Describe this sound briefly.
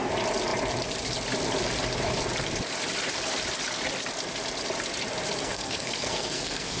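Water rushing and splashing past the hull of an IMOCA 60 ocean racing yacht under sail.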